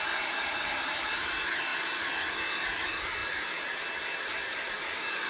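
Black+Decker electric heat gun running steadily, its fan blowing a constant rush of hot air, with a faint high whine, to dry freshly sprayed base coat paint.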